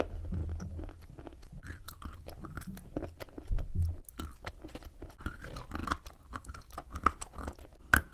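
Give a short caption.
Close-miked crunching and chewing of hard chalk and clay pieces: irregular crisp snaps and crackles as pieces are bitten and ground between the teeth.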